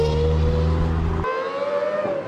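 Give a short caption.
Gordon Murray T50's 3.9-litre naturally aspirated V12, running in an Ultima GTR test mule, revving hard at a high, mostly steady pitch.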